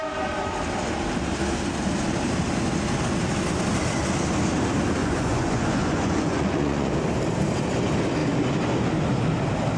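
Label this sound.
train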